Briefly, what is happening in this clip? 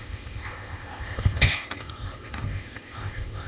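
Low, uneven wind rumble on the microphone, with a few faint clicks and knocks.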